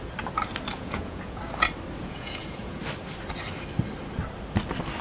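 Small hard plastic Playmobil toy pieces being handled, giving scattered faint clicks and taps, with a short stretch of light rustling about halfway through.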